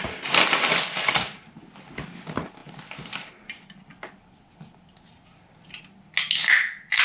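Plastic takeout bag rustling and crinkling, then a few small clicks as an aluminium soda can is handled. About six and a half seconds in come two short, loud bursts of hiss as the can's pull tab is cracked open and the carbonation escapes.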